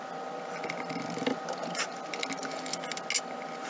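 Hands handling a polymer clay strip and tools on a cutting mat: light rustles and small taps, with one sharp click near the end, over a faint steady hum.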